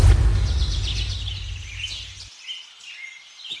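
A sudden deep boom at the very start that fades over about two seconds and then cuts off, with birds chirping above it; quick, falling chirps come through clearly near the end.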